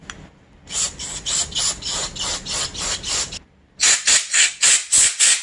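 Repeated rasping, scraping strokes from hard parts rubbing together as a carburetor's throttle slide and body are handled. A run of strokes at about three a second is followed, after a brief pause, by a louder, faster run of about ten strokes.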